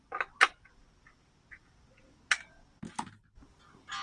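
A few scattered sharp clicks and ticks from a small screwdriver working the bridge height adjustment of an Epiphone Les Paul Special electric guitar, setting the string height. The loudest click comes about half a second in.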